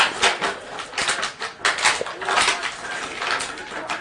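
Gift wrapping and packaging rustling and crinkling as a present is unwrapped by hand, an irregular run of quick crackles.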